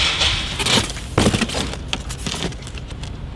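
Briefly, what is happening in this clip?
A cardboard box being handled and opened by hand: scattered sharp clicks, taps and scrapes of cardboard and its plastic carry handle.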